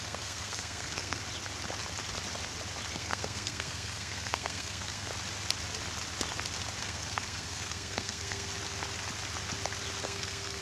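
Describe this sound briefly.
Steady hiss with many scattered small ticks.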